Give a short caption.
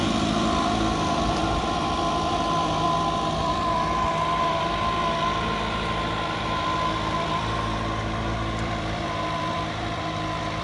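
New Holland TT4.75 tractor's diesel engine running steadily under load while pulling a tine cultivator through the soil. The drone fades gradually as the tractor moves away.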